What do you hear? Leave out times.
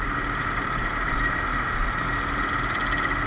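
Steady running hum of a utility boom truck's engine and hydraulics, with a constant high whine over a low rumble.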